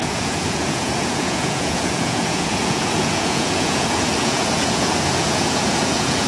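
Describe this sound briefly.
Rocky mountain stream rushing over boulders in small whitewater cascades, a steady rush of water.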